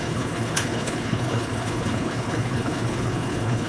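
Two light metallic clinks about a second in, as a metal spoon scoops boiled dumplings out of a steel wok, over a steady whirring hum.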